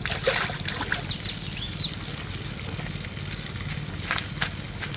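Bare feet wading and splashing through shallow muddy water, a few separate splashes, over a steady low hum; a bird chirps a few times.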